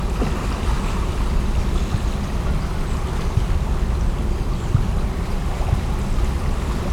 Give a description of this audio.
near / under pedestrian bridge to the maribor public swiming pool, river sounds and hum of the nearby hydro electric power plant. (SD702 + DPA4060)